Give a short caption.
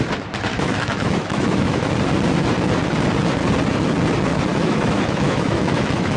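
Aerial fireworks launching and bursting at close range: a few separate bangs.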